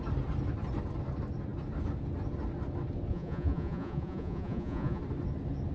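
Steady low rumble of an intercity bus's engine and tyres on the road, heard from inside the cabin while it drives along.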